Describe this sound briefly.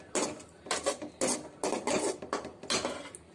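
A metal slotted spoon scrapes and knocks against a metal kadai while stirring prawns in spice masala, in a quick irregular series of strokes.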